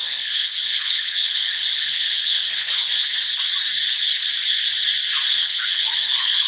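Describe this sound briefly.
Steady, high-pitched insect chorus, with a few faint clicks and knocks here and there.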